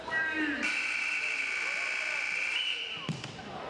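Gymnasium scoreboard buzzer sounding one steady tone for about two seconds, starting about a second in, over voices from the crowd, signalling the end of a wrestling period. A single sharp thump follows just after it stops.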